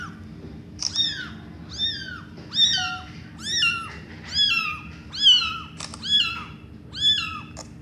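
A young kitten meowing over and over, about ten short, high-pitched mews roughly a second apart, each falling in pitch.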